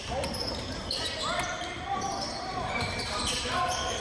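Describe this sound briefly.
Basketball game sound in an echoing gym: a crowd of voices calling out continuously, with a basketball bouncing on the hardwood floor.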